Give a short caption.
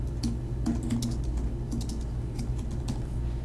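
Typing on a computer keyboard: an irregular run of light keystrokes as a short phrase is typed, over a steady low hum.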